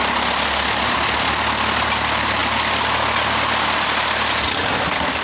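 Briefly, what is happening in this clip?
Single-engine aerobatic propeller plane's piston engine running steadily with a low drone as it taxis.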